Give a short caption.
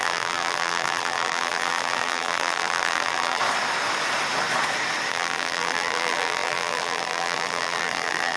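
Model railway trains running round the layout.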